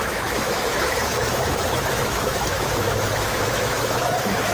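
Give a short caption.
Shallow river water rushing steadily out of concrete culvert pipes and over a stony bed.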